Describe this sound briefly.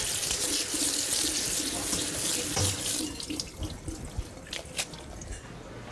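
Kitchen tap running cold water over boiled perogies in a stainless-steel colander in the sink.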